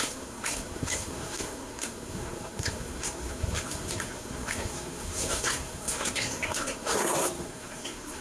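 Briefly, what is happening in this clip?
Close-up eating sounds.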